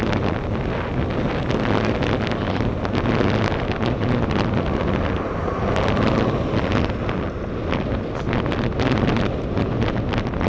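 Heavy wind buffeting on the microphone of a camera carried on a moving road bicycle: a constant low rumble with crackling gusts throughout.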